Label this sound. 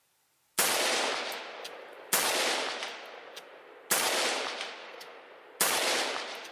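rifle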